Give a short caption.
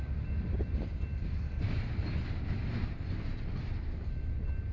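Double-stack intermodal container train rolling past at close range: a steady loud rumble of the loaded well cars, with irregular clicks of wheels over rail joints. A faint, high, steady whine runs under it through most of the pass.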